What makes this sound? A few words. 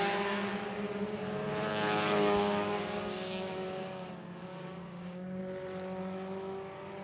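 race car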